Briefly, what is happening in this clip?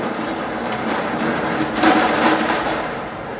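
Street ambience.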